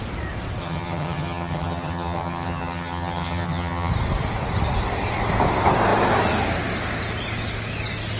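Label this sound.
bird flock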